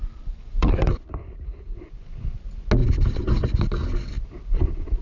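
Handling knocks and rubbing on a plastic fishing kayak while a caught largemouth bass is held and handled: two loud knocks about a second in, a sharp knock near three seconds followed by a second or so of rustling, and another knock near the end.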